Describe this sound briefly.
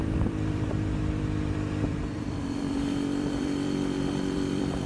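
Yezdi motorcycle engine running steadily at cruising speed, heard from the saddle.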